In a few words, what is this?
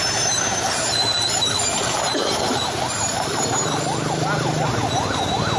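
siren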